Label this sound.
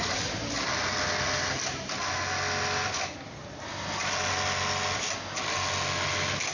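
sewing machine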